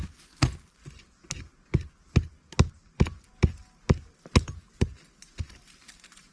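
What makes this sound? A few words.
pickaxe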